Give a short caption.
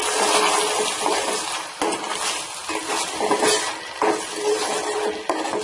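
Tomato sauce sizzling in a pan while a metal ladle stirs it, scraping and clinking against the pan in quick irregular strokes.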